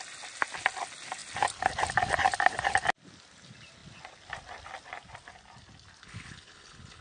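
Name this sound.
frying fish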